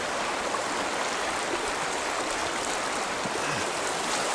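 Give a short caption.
Shallow river with a strong current rushing steadily over stones.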